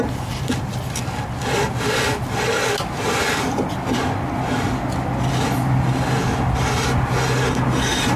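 New drum-in-hat brake rotor on a Mercedes ML350's rear hub being turned by hand, its inner drum scraping and rubbing against the parking brake shoes in a series of uneven strokes. The shoes have just been adjusted outward, so they drag on the drum.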